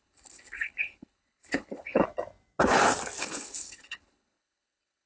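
Small volcanic rock chips scooped by hand from a plastic tray and dropped onto coconut-coir planting mix: light clinks and rattles of stone, with a longer rushing patter about two and a half seconds in.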